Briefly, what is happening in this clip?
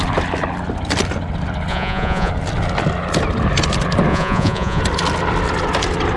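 A motor engine drones steadily.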